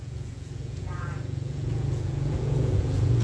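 Motorbike engine running, a low rumble that grows steadily louder as it approaches.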